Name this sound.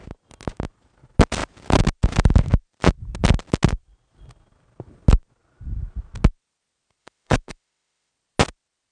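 microphone handling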